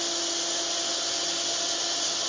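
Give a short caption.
Cook's AC-36 thin-kerf portable bandsaw mill running as its band blade feeds through a 20-inch cant on a slabbing cut: a steady machine hum with an even hiss of sawing over it.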